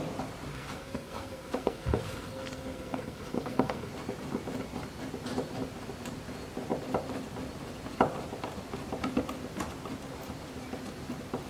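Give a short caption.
Screwdriver clicking, tapping and scraping irregularly against the plastic and metal of a Mercedes W124's side-mirror mounting in the door frame.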